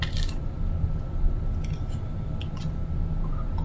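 A few faint clicks and light rustles over a low steady hum, with a slightly louder rustle in the first half second.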